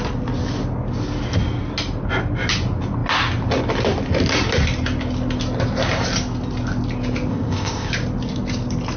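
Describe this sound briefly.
Plastic scoop scraping and knocking inside tubs of supplement powder, with plastic tubs and lids being handled.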